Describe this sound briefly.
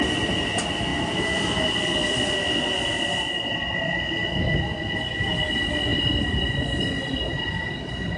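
Long Island Rail Road electric multiple-unit train running past the platform: a steady rumble of wheels on rail and motor whine.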